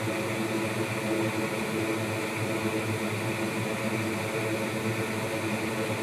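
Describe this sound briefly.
Steady machine whir and hum, several even tones over a noisy hiss, with no change or break.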